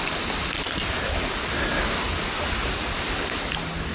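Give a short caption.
An insect singing one steady high-pitched note, over a low outdoor rumble.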